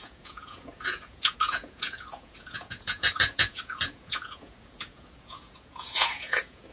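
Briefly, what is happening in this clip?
Close-miked mouth sounds of someone chewing cubes of peeled persimmon: soft irregular crunches and wet clicks.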